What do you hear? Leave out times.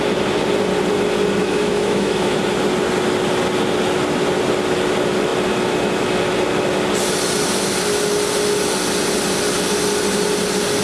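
Motor-driven process pumps and machinery of a wood impregnation and hot-oil plant running steadily: a loud, even machine hum with a held mid-pitched drone.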